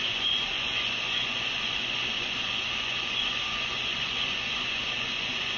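Steady, even hiss with a faint constant tone running under it, and one brief louder blip about half a second in.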